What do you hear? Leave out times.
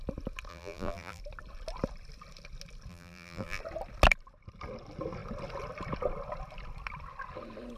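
Water heard through an underwater camera while snorkeling.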